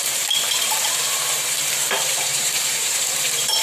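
Chopped onion and capsicum sizzling steadily in oil in a non-stick pan, with three short clinks of a steel spoon against the pan as sauce is added, the last near the end.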